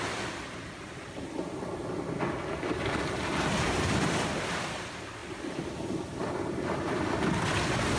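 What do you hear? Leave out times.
Small ocean waves breaking and washing up a coarse sand beach.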